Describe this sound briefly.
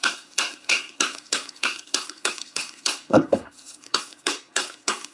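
Tarot cards being shuffled by hand.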